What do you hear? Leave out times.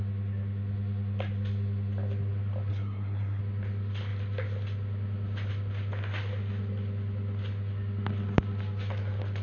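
Scattered sharp plastic clicks and knocks of a kitten batting balls around a plastic ball-track tower toy.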